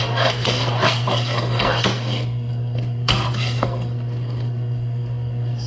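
A metal spoon stirring and scraping in a cooking pot of the simmering coconut-milk mixture, with a few clinks against the pot. The scraping stops about two seconds in, and one more clink comes shortly after.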